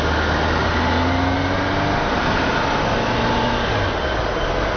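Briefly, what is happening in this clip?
Kawasaki ZX-10R's inline-four engine running under way, its pitch rising as the bike gathers speed, over a steady rush of road and wind noise.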